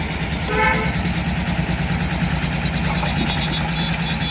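A steady, low pulsing engine hum, as of a motor idling. About a second in, a short toot sounds over it.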